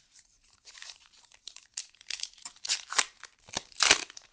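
Wrapper of a 2021 Bowman Heritage baseball card pack being torn open and crinkled by hand: a run of irregular crackling rustles, loudest about four seconds in.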